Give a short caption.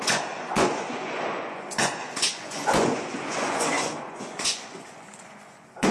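Gunfire on an outdoor shooting range.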